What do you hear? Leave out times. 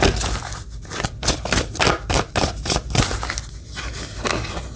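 Tarot cards being shuffled by hand.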